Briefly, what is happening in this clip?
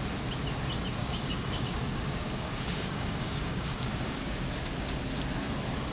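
Outdoor background: a steady low rumble under a thin, continuous high-pitched insect drone.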